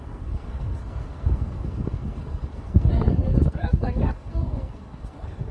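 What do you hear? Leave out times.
Low, gusty rumble of wind and handling noise on a phone microphone carried along a promenade.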